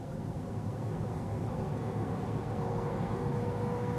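Rabbit Air A3 air purifier fan running and speeding up as its auto mode senses cigar smoke in the air: a steady rush of air that grows a little louder, with a faint hum coming in about halfway through and holding.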